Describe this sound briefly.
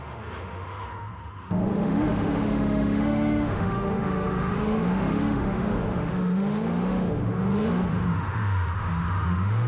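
Drift car engine revving up and down hard through slides, with tyre squeal.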